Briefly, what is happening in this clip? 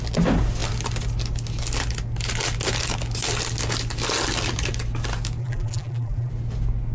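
Plastic trading-card pack wrapper crinkling and being torn open by hand, in a string of crackly bursts.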